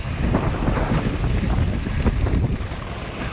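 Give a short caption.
Wind rushing over the microphone of a downhill mountain bike rider at speed, mixed with tyres rumbling on a dry dirt trail and the bike clattering over bumps and loose stones.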